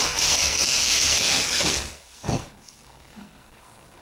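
Plastic wrapping rustling and crinkling as it is handled for about two seconds, then one soft knock and near quiet.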